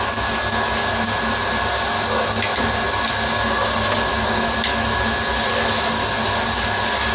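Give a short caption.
Cumin seeds frying in hot oil in an iron kadhai.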